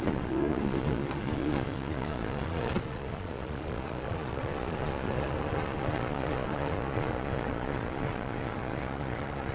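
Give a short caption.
Class 25 diesel locomotive running steadily as it moves slowly past coupled to a GWR brake van, its Sulzer six-cylinder engine giving a level drone.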